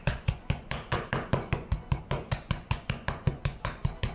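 Flat-faced metal meat pounder beating a raw boneless chicken thigh on a wooden cutting board: quick, even blows, about seven a second.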